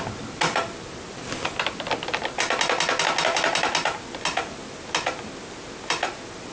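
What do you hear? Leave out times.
Computer keyboard being typed on.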